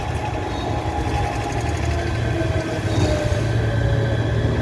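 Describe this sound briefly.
Electric locomotive E68013 approaching slowly while shunting.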